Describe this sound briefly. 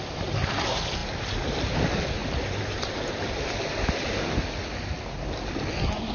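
Small waves washing up on a sandy beach, swelling and fading in surges, with wind buffeting the microphone.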